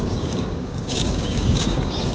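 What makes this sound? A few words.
footsteps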